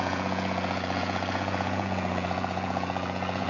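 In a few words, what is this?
truck engine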